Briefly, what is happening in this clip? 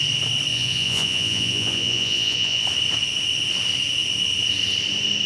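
Steady, high-pitched chorus of night insects, an unbroken shrill drone, with a few faint knocks and rustles of gear being handled.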